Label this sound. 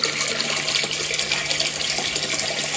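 pouring water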